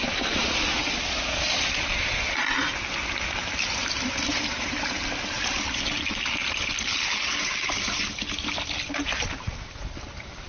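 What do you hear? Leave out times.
Raw chicken sizzling in hot mustard-oil masala in a large aluminium pot, with frequent clinks and scrapes of a metal slotted spoon against the pot as the chicken is stirred.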